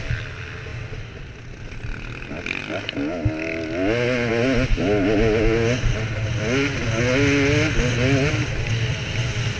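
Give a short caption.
Dirt-bike engine heard from the on-board camera, revving up and dropping back as it is ridden, with wind rushing on the microphone.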